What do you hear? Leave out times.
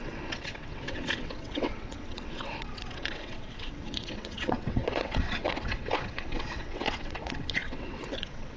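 Close-up eating.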